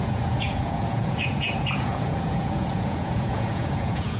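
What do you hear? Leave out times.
Outdoor ambience dominated by insects: a steady high-pitched drone.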